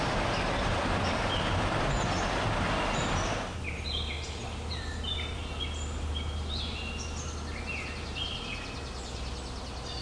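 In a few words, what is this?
birds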